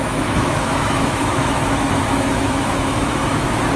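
Jonsen Sander SD300-WJS+3D wet deburring machine, with a wide sanding belt and planetary disc-brush heads, running steadily: a constant machine hum with a low steady tone under an even hiss.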